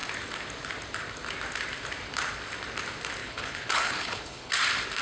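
Jump rope slapping a gym floor in quick, even ticks, about three a second, as it is turned under a seated jumper doing bum skips. Two louder slaps ring through the hall about three and a half and four and a half seconds in.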